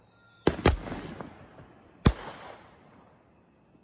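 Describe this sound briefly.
Handheld Roman candle firing shot after shot.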